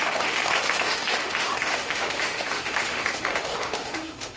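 A large audience of schoolchildren applauding, the clapping dying away near the end.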